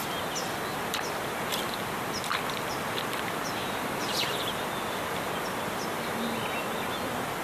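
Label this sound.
ambient noise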